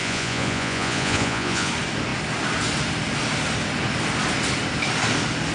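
Steady, loud running noise of a sugar-bagging machine and the factory machinery around it, with a low hum under it and a sharp knock about a second in.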